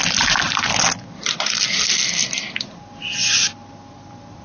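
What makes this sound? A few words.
lip gloss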